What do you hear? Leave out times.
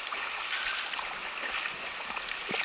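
Shallow stream flowing over rocks: a steady rush of running water.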